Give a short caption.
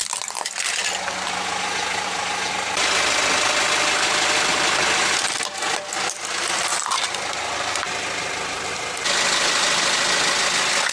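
A car tyre rolling slowly over plastic toys and crushing them, with repeated sharp cracks and snaps of breaking plastic.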